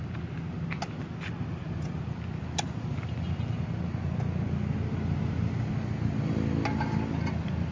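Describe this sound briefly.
Passing road traffic: a steady low rumble.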